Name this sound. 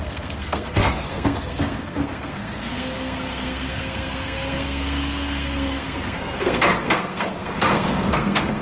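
garbage truck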